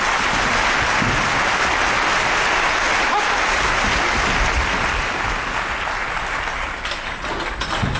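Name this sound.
applause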